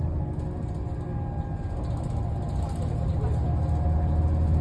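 Heuliez GX 427 articulated bus's Euro 5 diesel engine idling at a standstill with its ventilation fan running: a steady low hum.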